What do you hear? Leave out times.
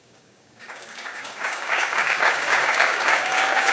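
Audience applauding.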